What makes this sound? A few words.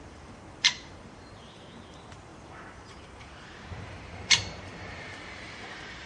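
woodpecker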